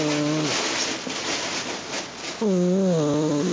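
Flat-faced Exotic Shorthair cat snoring in her sleep: two drawn-out, humming snores about three seconds apart, one at the start and one near the end.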